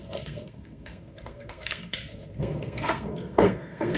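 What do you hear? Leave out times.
Pen scratching across sketchbook paper as lines are drawn.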